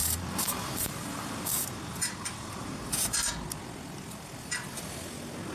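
Stick (arc) welding on a stainless-steel knife: scattered sharp crackles and metallic clicks over a steady background hiss, with a brief low hum right at the start.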